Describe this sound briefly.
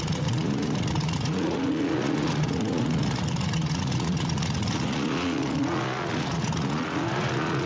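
Rock bouncer buggy engines revving hard in repeated bursts.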